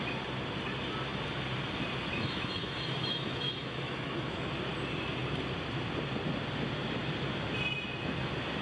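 Steady rushing noise of riding on a moped through city traffic: wind on the microphone with road and traffic noise.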